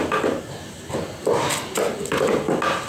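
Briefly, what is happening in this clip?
Wooden stick stirring resin in a cut-open plastic gallon jug, knocking and scraping against the plastic walls in a rapid, irregular run of taps.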